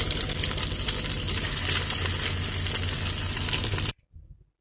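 Coated pieces of Alaska pollock frying in hot oil in a pan: a dense, steady sizzle that cuts off suddenly about four seconds in.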